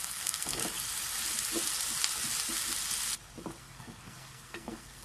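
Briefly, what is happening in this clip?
Beef sizzling and bubbling in liquid in a nonstick frying pan.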